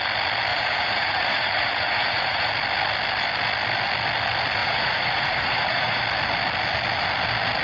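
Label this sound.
jet airliner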